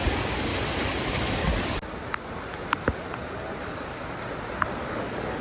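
Water of a cascading waterfall pouring down, a steady rushing hiss. About one and a half seconds in it drops abruptly to a quieter, more distant rush, with a few sharp splashes of water drops.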